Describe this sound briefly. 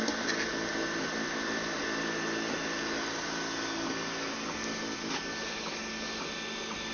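Anet A8 3D printer running a print: a steady hum from its fans and stepper motors as the printhead moves over the bed.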